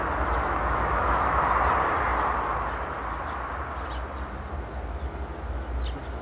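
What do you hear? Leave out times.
A train running at a distance.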